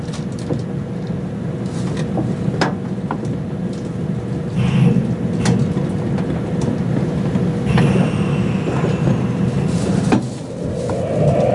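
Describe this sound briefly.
Kintetsu 22600 series limited express train with Mitsubishi IGBT-VVVF traction equipment pulling out and running, heard from on board: a steady hum and rumble of motors and wheels. Scattered sharp clicks mark the wheels crossing rail joints.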